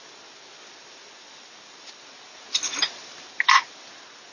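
Triumph Herald gearbox top cover being handled by gloved hands: after a couple of quiet seconds, a few light clicks, then one sharper knock a little later.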